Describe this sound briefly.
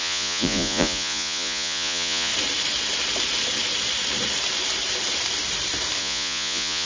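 Chicken breasts sizzling in a hot grill pan: a steady frying hiss, with a few short knocks scattered through.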